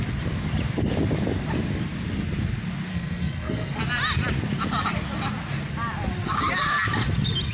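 Wind rumbling on the microphone, with distant high-pitched shouts from football players coming in from about halfway and loudest near the end.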